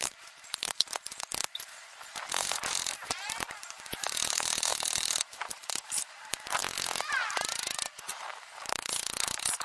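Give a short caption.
Shards of broken glass clinking and tapping against each other and on a concrete wall top as they are handled and laid out: a quick, irregular series of sharp clicks.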